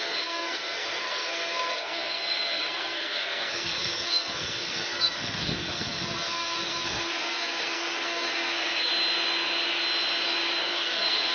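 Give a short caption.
CNC router spindle cutting wood while a vacuum cleaner pulls dust up through the machine's skirted dust shoe: a steady whine over a rush of air.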